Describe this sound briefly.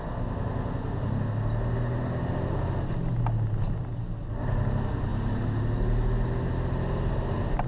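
Mercedes truck's diesel engine heard from inside the cab, pulling away through the gears: the engine note climbs and drops at each of two gear changes.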